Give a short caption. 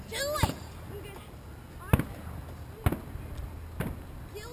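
Aerial fireworks shells bursting.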